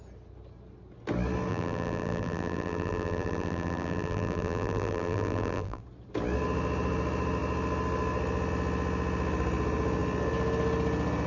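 Blender motor running in two stretches: it starts about a second in with a steady hum, cuts out for about half a second near the middle, then starts again and runs steadily.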